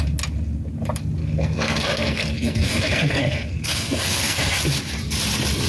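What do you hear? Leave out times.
Handling sounds at a meal: a few small clicks and knocks.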